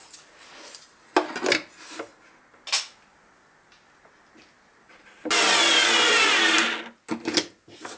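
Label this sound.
cordless drill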